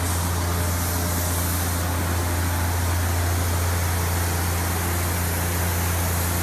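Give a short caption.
Compressed-air spray gun hissing as tinted shading color is sprayed onto a cherry tabletop.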